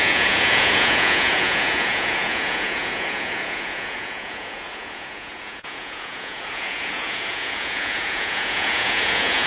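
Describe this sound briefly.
Tokaido Shinkansen bullet trains passing at speed: a loud rushing noise with a high steady whine that fades away.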